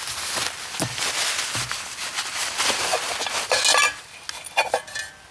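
Hands handling a metal camp mug and its kit, with soft rustling, then a sharp metallic clatter about three and a half seconds in as gear comes out of the mug and the gas canister is set beside it, followed by a couple of light clinks.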